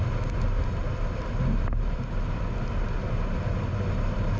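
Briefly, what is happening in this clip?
Steady road and tyre noise of a car being driven, with a low, even engine hum, heard from inside the cabin.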